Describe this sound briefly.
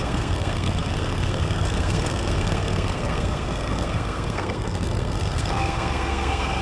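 Moto Guzzi V85TT's air-cooled transverse V-twin running while the bike is ridden along a winding road, its low engine note swelling and easing several times with the throttle, under a steady rush of wind.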